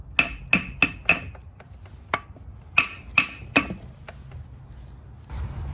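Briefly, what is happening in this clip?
Hammer tapping a metal block against a crankshaft oil seal to drive it evenly into its cast-iron housing on a John Deere diesel engine block. The sharp metal taps come in short runs of two to five, with pauses while the block is moved around the seal.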